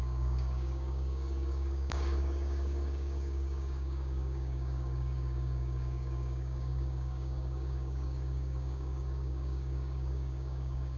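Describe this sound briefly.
A car driving along a paved road, heard from inside the cabin: a steady low engine and road drone.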